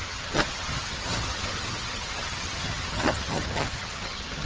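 Steady hiss of rain falling on the forest, with a few short rustles and knocks from a backpack being handled close by.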